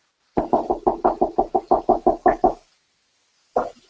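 A quick, even run of about fourteen knocks in a little over two seconds, a wire spider strainer tapped against the glass bowl of flour, with one more knock near the end.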